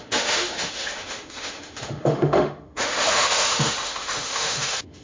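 Parchment paper crinkling and rustling as it is creased to line a metal loaf pan, in two long stretches, with a brief knock about two seconds in.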